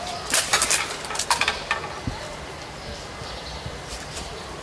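Brief rustling of cloth and kit from about half a second to two seconds in, then a single soft thump, over a steady low background hum.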